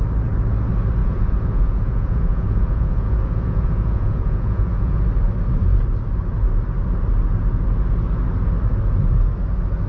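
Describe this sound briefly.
Audi A1 1.6 TDI diesel on the move: a steady low rumble of engine and road noise, unchanging throughout.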